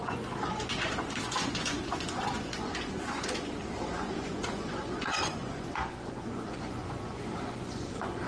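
Small kitchen knife slicing chanterelle mushrooms on a plastic cutting board: irregular soft taps of the blade against the board, with two sharper knocks about five and six seconds in.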